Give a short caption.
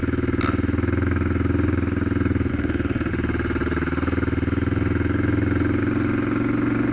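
ATV (quad) engine running steadily at low speed, heard onboard.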